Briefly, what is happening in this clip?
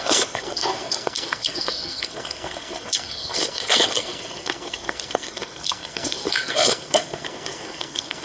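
Close-miked eating: a person biting into and chewing food, with moist smacking clicks and occasional louder bites.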